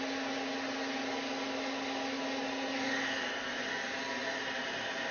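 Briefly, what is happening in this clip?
Handheld hair dryer running steadily, drying damp bangs: a constant rush of air with a steady motor hum.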